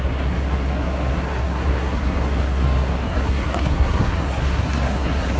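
Steady rush of a shallow river flowing over stones, with a low wind rumble on the microphone. A few faint clicks come through about three and a half and four and a half seconds in.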